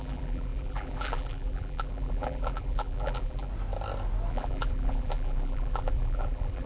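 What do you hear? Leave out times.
Scattered faint clicks and light taps of fingers and a small tool working a new platter drive belt around the drum of a Sharp VZ-3000 turntable's metal chassis.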